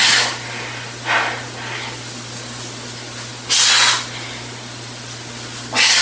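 A woman breathing hard through single-arm push-ups: three strong, sharp breaths out as she presses up, each followed about a second later by a shorter, softer breath, over a steady low hum.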